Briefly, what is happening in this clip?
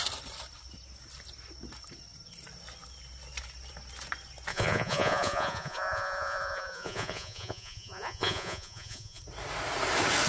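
Rocks being handled, knocking and clacking against each other in scattered sharp knocks with scraping between them.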